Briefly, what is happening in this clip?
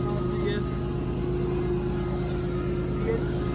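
Diesel locomotives idling: a steady low hum made of several held tones.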